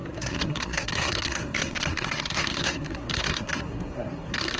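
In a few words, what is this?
camera shutter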